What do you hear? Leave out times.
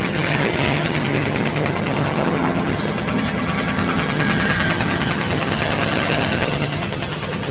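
TIG welding arc buzzing steadily on a stainless-steel motorcycle expansion chamber, with a low droning hum underneath that shifts in pitch now and then.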